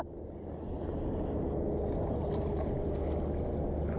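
Steady wind buffeting the microphone, getting louder about one and a half seconds in.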